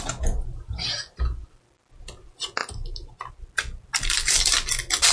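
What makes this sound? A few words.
card pack wrapper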